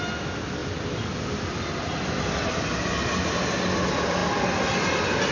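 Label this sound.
light rail train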